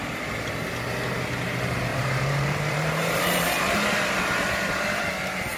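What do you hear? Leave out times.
Modified Suzuki Samurai's engine revving under load as the truck pushes through deep mud.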